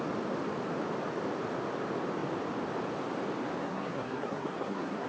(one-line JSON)
{"title": "Boneyard Beach (Bulls Island), Lighthouse Rd, Awendaw, SC, USA - Boneyard Beach (Bull Island)", "date": "2018-09-21 13:30:00", "description": "Recording of Boneyard Beach on Bull Island near Charleston, SC. I used a pair of omni Uši Pro microphones running through a Zoom H5.", "latitude": "32.91", "longitude": "-79.58", "altitude": "2", "timezone": "America/New_York"}